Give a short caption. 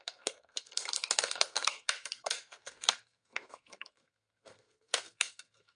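Thin plastic packaging being crinkled and torn open by hand, with scissors snipping at the plastic.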